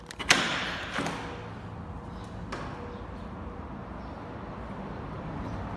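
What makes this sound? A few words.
sliding door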